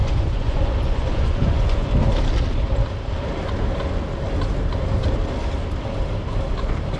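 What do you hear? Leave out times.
A bicycle rolling along a paved path, heard through a GoPro's microphone: steady wind buffeting and tyre rumble.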